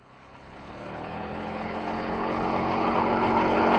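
CFMoto 500 ATV's single-cylinder engine running at a steady pace, growing steadily louder as the quad approaches.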